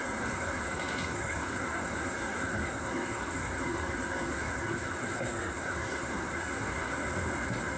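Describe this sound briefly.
Propane camp-stove burner running with a steady rushing roar under a pan of simmering soup, with a few light clicks.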